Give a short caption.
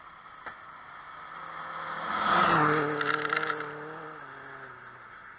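Rally car passing at speed on a gravel stage.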